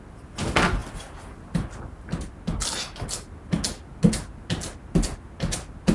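A trowel scraping over wet metallic paint on a wall, in a run of short, faint strokes, about two a second, starting about half a second in.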